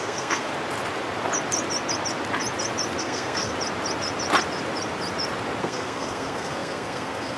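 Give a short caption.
Rural outdoor ambience.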